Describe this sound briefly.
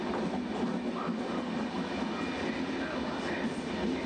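Trenitalia double-deck regional train rolling into the platform with a heavy rumble and wheel clicks over the rail joints.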